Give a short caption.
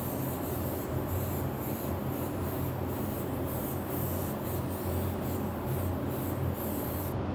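Airbrush hissing steadily as it sprays a coat of silver sealer onto the inside of a polycarbonate RC car body, with a few brief breaks in the hiss.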